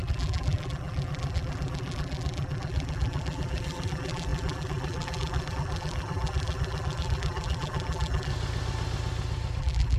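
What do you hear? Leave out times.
Harley-Davidson Road Glide's V-twin engine idling steadily, hot from a sustained idle test, with an even low firing pulse.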